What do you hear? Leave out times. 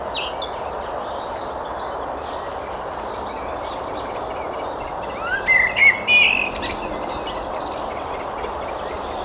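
Common blackbird singing.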